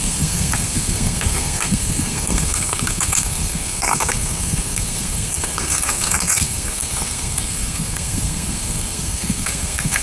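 A knife cutting and peeling the stiff, papery husk sheaths off a wild bamboo shoot: irregular dry crackling clicks and tearing, coming in small clusters.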